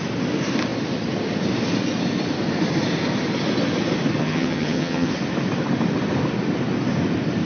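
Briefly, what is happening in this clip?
Double-stack intermodal container cars of a freight train rolling past, a steady low rumble of steel wheels on the rails.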